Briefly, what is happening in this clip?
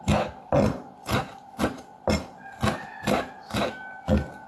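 Chef's knife chopping fresh coriander leaves on a bamboo chopping board.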